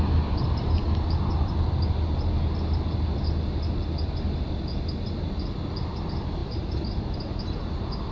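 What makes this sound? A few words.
vehicle engine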